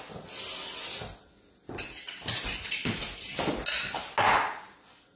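A kitchen tap runs briefly to wet a fork, then the fork and dishes clink and knock, with two louder knocks near the end.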